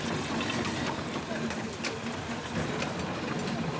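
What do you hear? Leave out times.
Small narrow-gauge steam tank locomotive running past at low speed and moving away.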